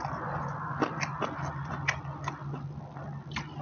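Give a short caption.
Metal spoon clicking and scraping on a ceramic plate while someone eats rice and chews.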